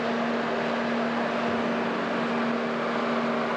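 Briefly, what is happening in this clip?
Diesel engine running steadily at idle, a constant mechanical drone with a steady low hum.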